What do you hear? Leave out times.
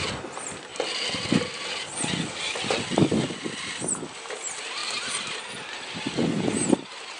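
Radio-controlled scale crawler truck's electric motor and gearbox whining in spells as it creeps over logs and rocks, with irregular knocks from its tyres and chassis against them.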